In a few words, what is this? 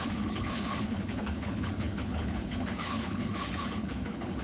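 steam locomotive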